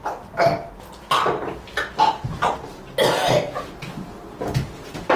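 A young man coughing and gasping, choking on peanuts: a string of harsh coughs, the longest and loudest about three seconds in.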